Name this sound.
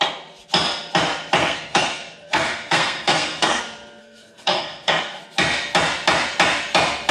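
hammer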